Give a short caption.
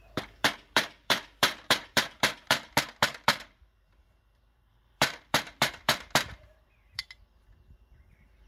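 Ball-pein hammer striking a wooden batten held against the edge of a locker door panel, knocking the new hardwood plywood panel into the door's frame.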